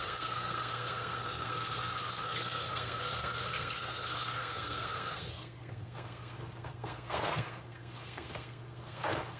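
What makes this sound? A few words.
faucet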